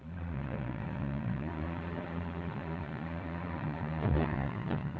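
Diesel engines of a JCB 3DX backhoe loader and a Sonalika tractor running under load as the loader pushes the mud-stuck, soil-loaded tractor trolley. The engine noise swells about half a second in, and two sudden louder bursts come near the end.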